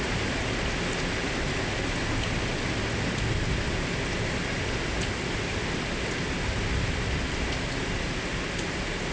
Thunderstorm Colchester, Essex. july 19th - Early Morning
Original recording was 3 hours in Length - excerpt.